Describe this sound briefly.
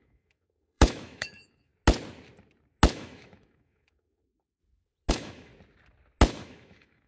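DSA Para FAL 16-inch Congo Edition rifle in 7.62×51mm NATO firing semi-automatically.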